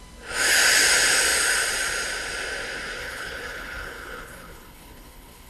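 A woman's long, slow breath, starting about half a second in and fading away over about four seconds.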